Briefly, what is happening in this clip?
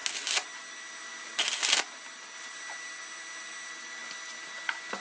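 Stick arc welding on steel: the arc crackles and sputters in short runs with sharp pops and clicks, over a faint steady high tone.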